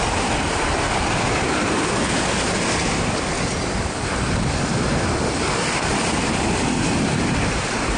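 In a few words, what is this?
ocean waves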